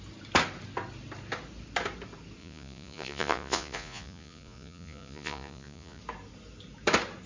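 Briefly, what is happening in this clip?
Irregular clinks and clanks of stainless steel trays, pots and a ladle as cooked goat trotters are lifted out of a boiling pot and dropped into a steel tray.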